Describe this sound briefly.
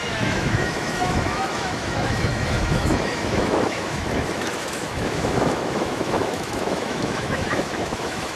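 Wind buffeting the microphone: a low, uneven rumble over the waterfront, with no clear engine note or horn.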